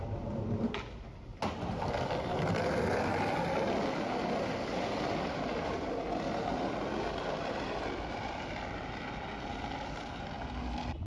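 A sharp skateboard impact about a second in, then skateboard wheels rolling on rough asphalt, a loud even rumble for about eight seconds that stops suddenly.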